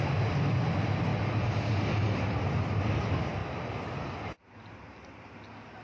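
Loud, steady vehicle rumble mixed with wind on the microphone, easing a little, then cut off abruptly about four seconds in. After that comes much quieter outdoor background with a faint low engine hum.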